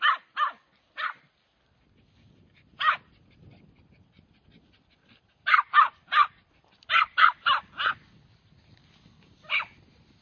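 Border Terrier barking in short, sharp yaps while chasing calves: a quick run of about five at the start, a single yap, then runs of three and four, and one more near the end.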